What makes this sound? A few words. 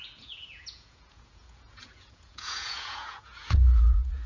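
dropped weight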